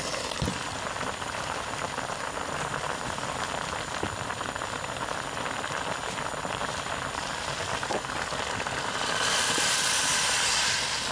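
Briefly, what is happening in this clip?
Pork stew boiling in a steel wok, with a steady bubbling sizzle.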